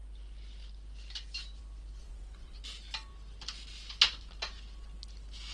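Art supplies being handled: scattered light clicks and taps of small hard objects, with some soft rustling, and one sharper click about three and a half seconds in.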